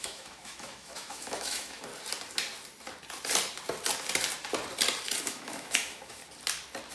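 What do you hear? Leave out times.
A cardboard trading-card box being opened by hand: irregular crackling, rustling and scraping of cardboard and packaging, with sharp snaps throughout.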